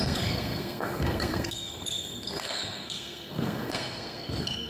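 Badminton rally: a string of sharp racket hits on the shuttlecock about every one to one and a half seconds, with short high sneaker squeaks and footfalls on the wooden court floor of a large hall.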